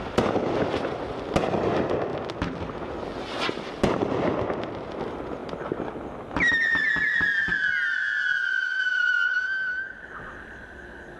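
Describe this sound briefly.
Miracle Fireworks 'Red, White & Boom' 40-shot cake firing.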